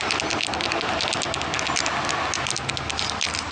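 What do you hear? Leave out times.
Dried sea catfish skull bone (a 'crucifix fish') shaken by hand.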